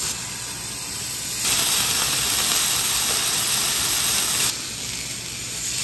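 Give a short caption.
Marinated yakiniku beef sizzling on an electric hot plate.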